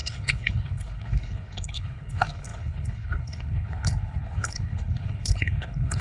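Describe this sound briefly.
Macaque chewing food, heard as rapid, irregular crisp clicks and crunches over a steady low rumble.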